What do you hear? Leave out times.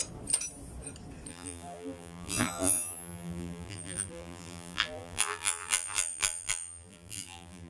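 Hand tools clinking and tapping against metal as bolts are worked off the rear housing of an Isuzu C240 manual transmission: irregular clicks and clinks in clusters.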